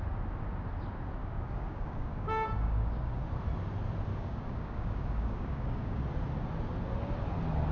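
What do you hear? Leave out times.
Steady low rumble of traffic and transit noise.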